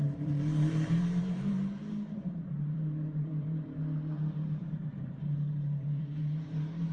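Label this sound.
car engine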